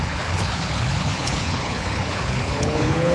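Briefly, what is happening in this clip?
Sports car engines running and revving as several cars drive past one after another.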